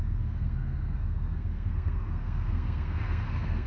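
Off-road vehicle engine running steadily at low revs, with a broad hiss of noise swelling near the end.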